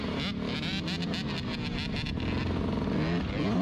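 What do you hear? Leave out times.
2024 Yamaha YZ125's 125 cc two-stroke single-cylinder engine revving, its pitch rising and falling with the throttle, with at least one other dirt bike revving along with it.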